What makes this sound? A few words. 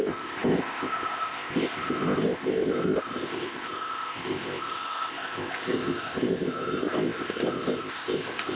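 backup alarm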